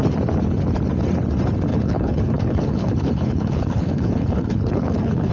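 Steady wind buffeting on the microphone over the running of a BMW R1250 GSA's boxer-twin engine while riding at an even pace.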